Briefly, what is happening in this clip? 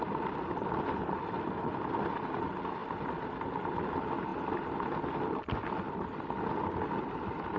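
Onewheel XR riding over a gravel dirt trail: a steady, dense crunch and crackle of the tyre rolling on grit, with a steady whine from the hub motor.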